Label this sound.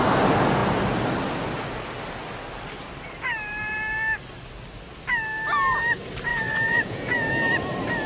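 surf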